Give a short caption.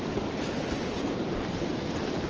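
A river rushing steadily over rocks, a continuous even wash of water noise.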